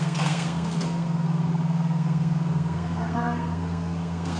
Kunsthaus, Graz, Austria - slide show in exhibition
two slide projectors at work in an exhibition, and the soundtrack of a video
(PCM D-50)